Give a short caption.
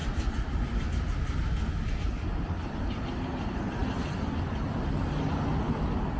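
Outdoor city ambience.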